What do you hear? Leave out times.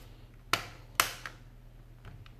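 Plastic clips of a Samsung N8000 tablet's case snapping into place as the back cover is pressed shut along its edge.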